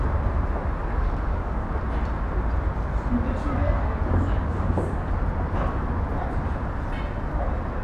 Lyon, Quai Rambaud, la Sucrière
Biennale dart contemporain, on the roof of the building, pigeon flying away near the end.